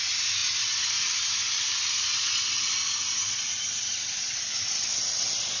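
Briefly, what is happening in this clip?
Air-powered spray gun spraying Raptor bed liner.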